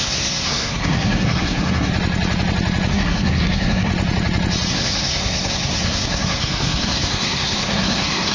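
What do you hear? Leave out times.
Engine-driven home-built circular saw bench running steadily while its large blade rips a hardwood plank lengthwise.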